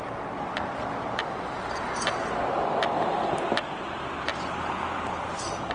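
Footsteps on asphalt, about one every two-thirds of a second, over a steady hum of road traffic that swells briefly in the middle.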